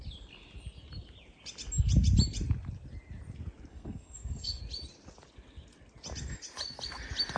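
Small songbirds chirping and calling in short high notes, with a low rumble about one and a half seconds in and a few faint knocks near the end.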